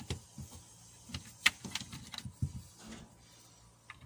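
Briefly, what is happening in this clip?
Scattered small plastic clicks and knocks as LED bulbs are pushed and twisted into the bayonet sockets of a car tail-light's plastic bulb holder.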